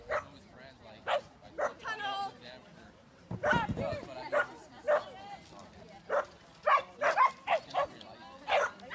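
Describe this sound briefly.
Dog barking repeatedly in short, sharp barks that come in quick bunches while it runs an agility course.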